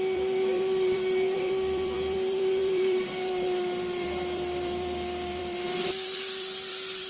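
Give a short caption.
Steady motor whine of a hose-and-wand mattress-cleaning machine, its pitch dipping slightly now and then as the wand works the mattress.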